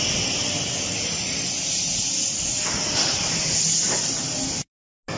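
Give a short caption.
SANY SMHC50 tracked material handler's diesel engine running steadily under a constant hiss.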